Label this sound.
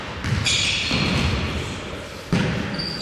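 football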